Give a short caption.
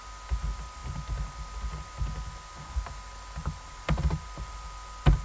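Computer keyboard typing heard as a run of irregular dull knocks, with a steady faint electrical whine underneath.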